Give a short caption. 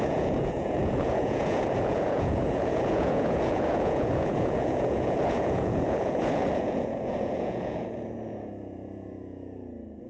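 Can-Am ATV engine under hard throttle over a loud rushing noise.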